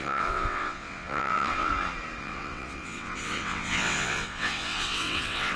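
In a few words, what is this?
dirt bike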